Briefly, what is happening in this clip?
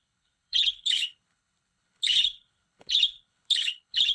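Budgerigars chirping.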